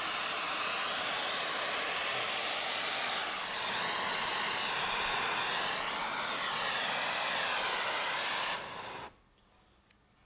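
Oxy-fuel torch flame hissing steadily while brazing a cast iron pump housing, then shut off in two quick steps about eight and a half seconds in.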